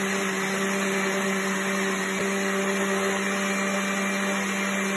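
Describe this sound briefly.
Countertop blender motor running, blending a thick mix of cooked breadfruit, water and condensed milk.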